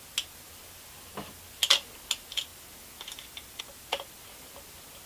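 About a dozen light clicks and taps at uneven intervals, loudest a little past one and a half seconds in. They come from a black plastic air filter housing and its steel hose clamps being handled and fitted onto an aluminium intake elbow.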